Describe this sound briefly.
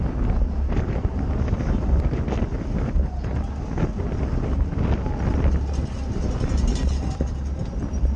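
Wind buffeting a racing bicycle's onboard camera microphone at race speed, a heavy steady rumble with scattered rattles and clicks from the bike and road.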